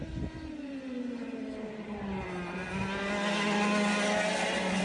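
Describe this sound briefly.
F100 racing karts' 100cc two-stroke engines going round the circuit, revs falling and rising as they brake and accelerate through the corners.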